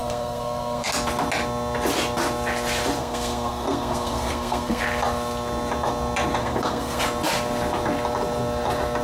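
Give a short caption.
Scattered clicks and light knocks of metal parts being handled as a reel spindle is fitted onto the Teac A-3340 tape deck's reel table.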